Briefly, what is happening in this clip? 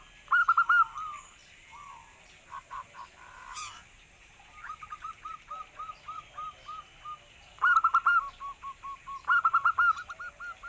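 Local zebra dove (perkutut) cooing. It repeats phrases of quick staccato notes: some short and loud, others long, softer trains of rapid notes.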